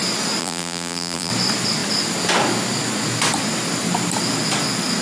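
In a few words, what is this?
computer mouse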